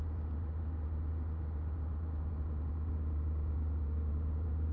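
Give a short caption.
Cummins inline-six turbo diesel in a Dodge Ram pickup, heard from inside the cab while cruising steadily at about 1,500 rpm and 50 mph with road noise. The engine is still warming up.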